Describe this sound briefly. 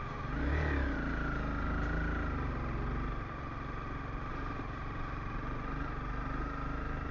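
Honda CBR 250R motorcycle engine running while riding, over a steady low rumble.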